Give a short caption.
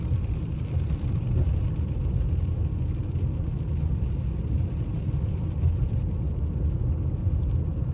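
Steady low rumble of a car being driven, its engine and tyre noise heard from inside the cabin.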